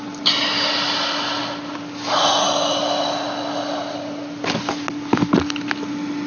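A person breathing heavily: two long, noisy breaths close together, then a few sharp clicks or taps about four and a half seconds in, the last the loudest. A steady low hum runs underneath.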